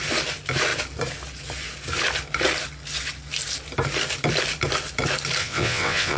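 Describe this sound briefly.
Crumbly 'tofu dreg' slime being pressed and kneaded by hand on a ceramic plate.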